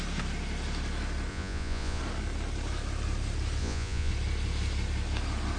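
Pickup truck's engine idling, a steady low rumble heard from inside the cab.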